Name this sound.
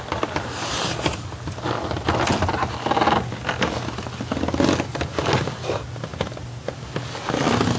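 handling noise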